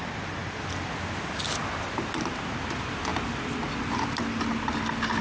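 Plastic fuel cap being screwed into a car's filler neck, with a few sharp clicks and lighter ticks from its click-to-tighten ratchet. A low steady hum comes in about three and a half seconds in.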